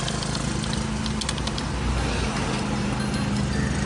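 Engine of a passenger tricycle running steadily under way in traffic, heard from inside the cab.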